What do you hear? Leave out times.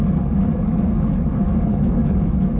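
Steady rumble of wind and rolling noise picked up by a camera riding on a bicycle over a rough track, with scattered small rattles and clicks.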